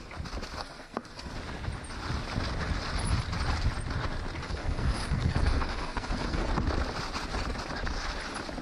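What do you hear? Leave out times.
Trek Slash mountain bike ridden fast down a dirt trail: a steady rush of tyre noise on dirt and leaves, wind on the camera microphone and bike rattle, rising and dipping with the bumps.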